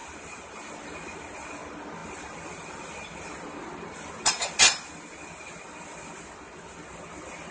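A perforated steel skimmer clinks twice in quick succession against the karahi about four and a half seconds in, over a faint steady hiss of hot frying oil.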